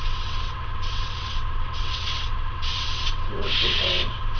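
Dual-action airbrush spraying in short bursts of air hiss, about one a second, as the trigger is worked to lay fine test lines, over the steady hum of its air compressor.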